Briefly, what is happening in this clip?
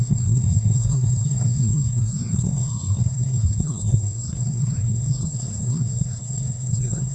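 Forest insects buzzing: a steady high-pitched drone with a softer, evenly repeating chirp beneath it, over a continuous low rumble.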